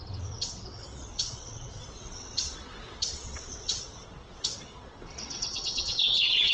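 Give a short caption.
Repeated high, fast-pulsed trilling calls.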